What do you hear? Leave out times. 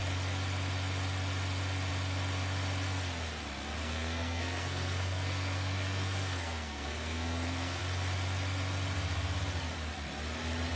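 Car engine running steadily.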